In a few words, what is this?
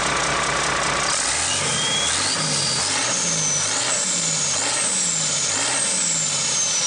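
diesel engine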